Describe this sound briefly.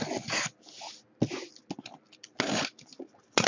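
Cardboard shipping case being handled and its packing tape cut and torn open: a string of scrapes, crackles and clicks.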